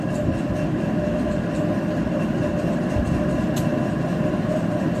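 Steady drone of a car driving in heavy rain, heard from inside the cabin: engine and road noise with the hiss of rain.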